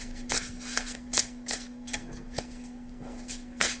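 A deck of tarot cards being shuffled by hand: an irregular run of about a dozen crisp card snaps and flicks.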